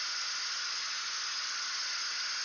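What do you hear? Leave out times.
P-51 Mustang's V-12 engine and slipstream heard from inside the cockpit.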